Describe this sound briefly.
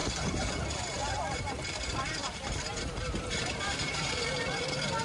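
Heavy rain and gusting wind over choppy water on a boat in a storm, with wind buffeting the microphone, a steady low engine hum and voices in the background.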